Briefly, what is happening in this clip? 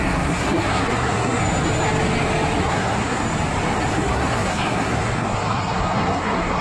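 Shopping-mall ambience: a steady hum of background noise with indistinct chatter from people nearby.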